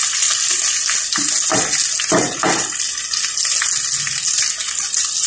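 Marinated chicken breast pieces frying in oil in a cast-iron skillet, a steady high sizzle, with a few sharp clicks about one and a half to two and a half seconds in. The chicken is cooked through.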